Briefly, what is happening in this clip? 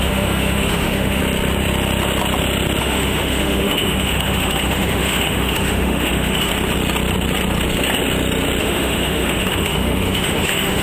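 Dzik 2 single-axle walking tractor's engine running steadily as it pulls a trailer loaded with straw bales.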